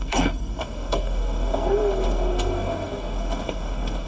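The tape mechanism of a 1988 Panasonic AG500 TV/VCR combo reloading its cassette after power is restored. There is one sharp click, then a few lighter clicks and a faint motor hum that rises briefly and then holds steady.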